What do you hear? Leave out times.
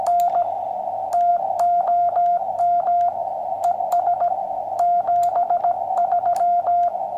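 Morse code from a QCX 80 m CW transceiver over steady receiver hiss.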